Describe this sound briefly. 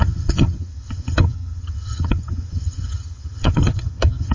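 Footsteps moving through dry leaves and woodland undergrowth, with irregular sharp snaps and knocks over a low rumble of gear and helmet-camera movement.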